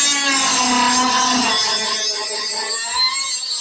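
A Makita XCM01 18V cordless 3-inch cut-off tool with a multi-material blade cuts into a pine 1x2. The motor's high whine wavers in pitch under the load of the cut, over the rasp of the blade through the wood.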